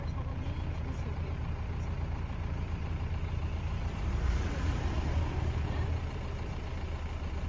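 Steady low drone of an airliner in flight, heard inside the cabin: engine and airflow noise, swelling slightly about halfway through.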